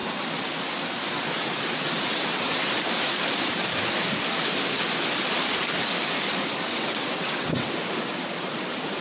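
Wind rustling through the leaves of a mango tree, swelling in the middle and easing off again. There is a short thump about seven and a half seconds in.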